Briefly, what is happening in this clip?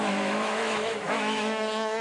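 Peugeot 208 R2B rally car's 1.6-litre four-cylinder engine running hard at high revs as the car passes.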